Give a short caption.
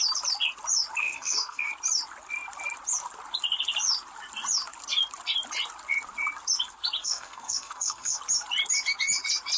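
Several birds calling over a steady rush of flowing creek water: fast chattering runs of repeated notes and trills.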